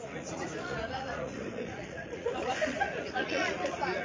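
People's voices talking, the words indistinct, starting just after a brief drop-out at the very beginning.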